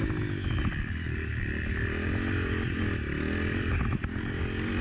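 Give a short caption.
Honda CRF250F four-stroke single-cylinder engine being ridden hard on a motocross track. The revs climb and fall over and over through the gears.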